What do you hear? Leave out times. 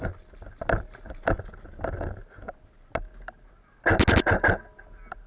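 Running footsteps and gear rustle as a player moves over gravel and through grass.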